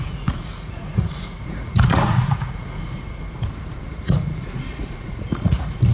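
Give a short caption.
Soccer ball kicked on an indoor turf pitch.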